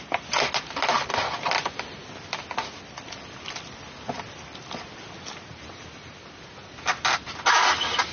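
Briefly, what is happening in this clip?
Eating instant noodles from a cup: a utensil clicking and scraping against the cup, with a few short louder eating noises.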